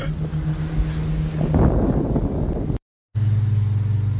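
Motorboat engine running steadily over the rush of water. The sound drops out for a moment about two-thirds of the way through, and a lower, steady engine drone follows.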